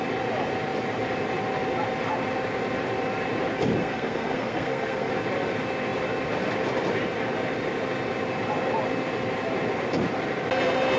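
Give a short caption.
Steady hum of emergency vehicles idling at a crash scene, holding a few steady tones.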